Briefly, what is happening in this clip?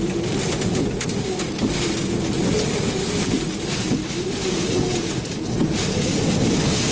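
Hurricane-force eyewall wind and driving rain battering a car, heard from inside it: a steady rushing noise with a whistling tone that wavers up and down in pitch.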